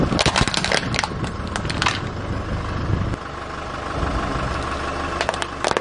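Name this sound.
car crushing objects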